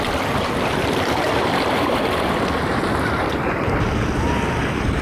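Wind blowing across the microphone over a steady rush of seaside background, with low buffeting growing near the end.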